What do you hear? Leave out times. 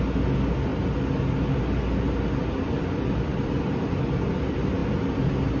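Kawasaki M8 electric commuter train standing at the platform, its onboard equipment humming steadily.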